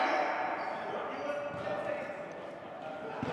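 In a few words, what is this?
basketball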